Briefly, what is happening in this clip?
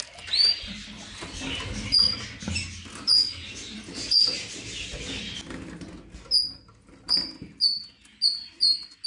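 Caged goldfinch × canary hybrid calling.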